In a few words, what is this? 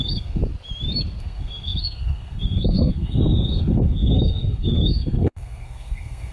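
footsteps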